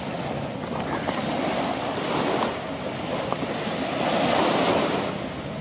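Sea water washing and wind buffeting the microphone: a steady rushing noise that swells a little about three and a half to four and a half seconds in, with a few faint clicks.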